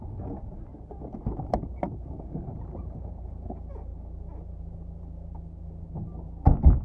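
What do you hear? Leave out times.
Car engine running low as the car pulls up and stops.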